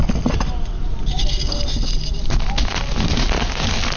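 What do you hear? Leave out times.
Hands squeezing and crumbling loose gym chalk, with irregular soft crunches and crackles over a light hiss of sifting powder.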